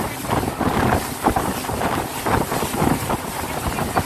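Speedboat under way, wind buffeting the microphone in uneven gusts over the boat's running engine.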